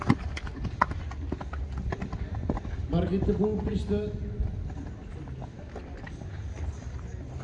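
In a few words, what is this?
horse hooves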